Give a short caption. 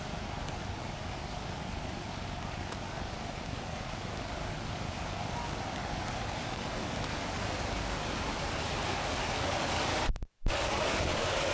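Water pouring down a waterfall, heard from the grotto behind the falling curtain.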